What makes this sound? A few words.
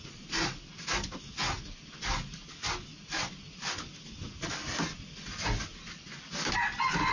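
rooster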